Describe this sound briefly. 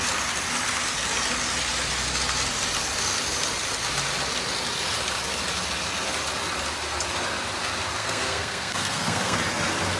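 Model trains running on a model railway layout: a steady rolling noise of wheels on track and small motors.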